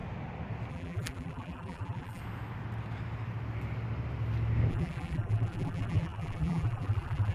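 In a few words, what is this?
traffic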